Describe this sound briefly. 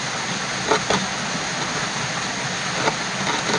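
Knife cutting a hole in a green bamboo pole: scattered sharp cuts and taps of the blade on the bamboo.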